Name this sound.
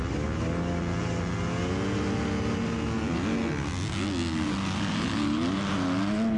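motorcycle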